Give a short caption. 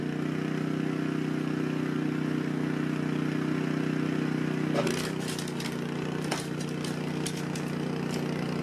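AL-KO Snowline 760 TE 13 HP petrol snow blower running steadily under load, its auger throwing snow.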